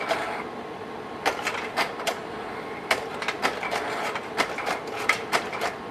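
Kodak Carousel 760H slide projector working its slide-change mechanism: a run of sharp mechanical clicks and clacks in irregular clusters, ending about five and a half seconds in as a new slide comes up. A steady hum from the running projector sounds underneath.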